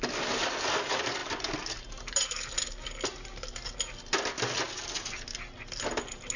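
Ice cubes scooped from a plastic tub into a glass, clattering and clinking repeatedly.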